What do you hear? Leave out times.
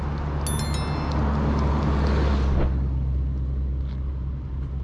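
A bus driving past on the road.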